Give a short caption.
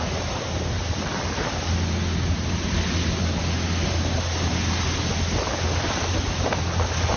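Passenger boat under way: the engine drones steadily, low and even, under wind buffeting the microphone and the rush of water and spray along the hull.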